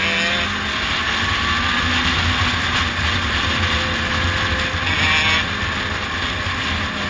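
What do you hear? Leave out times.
Motorcycle engines running at road speed, their pitch rising and falling as the riders open and close the throttle through the bends, over a steady rush of wind and road noise.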